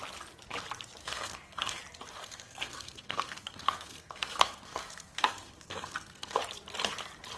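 Hands kneading goat-meat pieces in a thick yogurt, onion-paste and spice marinade, rubbing it into the meat: wet, irregular squelching and smacking.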